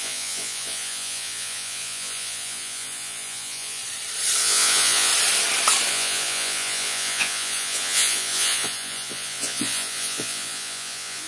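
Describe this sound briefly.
Tomato-and-spice masala frying in a steel kadai with a steady sizzle.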